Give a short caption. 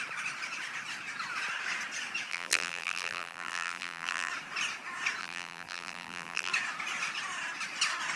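A rook colony: a large flock of rooks cawing together in a dense, continuous chorus of overlapping calls.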